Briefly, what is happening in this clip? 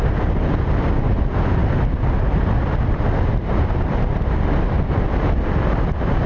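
Wind buffeting the microphone of a camera on a moving cruiser motorcycle, mixed with the bike's running and road noise: a steady, even low rumble.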